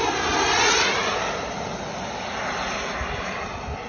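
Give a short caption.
Rebel Pro radio-controlled model jet with a KingTech K210 turbine making a low pass.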